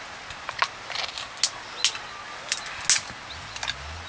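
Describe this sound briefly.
Sharp clicks and taps of small plastic spice containers and their lids being handled, about half a dozen at irregular intervals.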